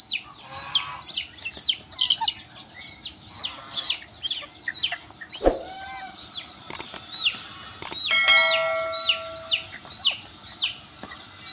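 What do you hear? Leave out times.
Poultry flock feeding.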